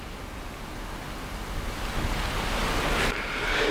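Steady rushing background noise with a low rumble on the microphone, swelling slightly near the end.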